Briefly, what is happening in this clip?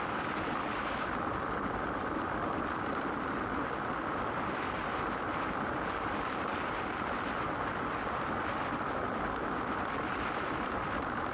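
DN iceboat sailing at speed: a steady, loud rushing noise of its steel runners on the ice and wind over the boat.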